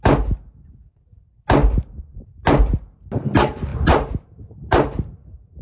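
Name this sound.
pistol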